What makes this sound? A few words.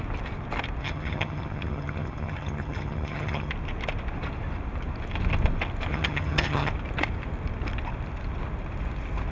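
trash rummaging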